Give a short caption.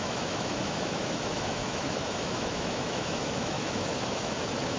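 Small rocky stream cascading over bedrock, a steady continuous rush of water.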